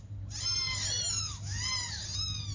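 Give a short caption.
Several young kittens meowing over and over, high thin calls that rise and fall and overlap one another, with a steady low hum underneath.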